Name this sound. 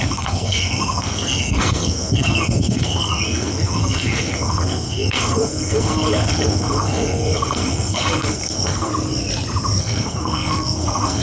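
bird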